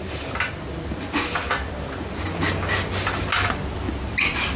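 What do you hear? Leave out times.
Zucchini being grated into long strands on the coarse blade of a hand-held julienne grater: a run of irregular scraping strokes.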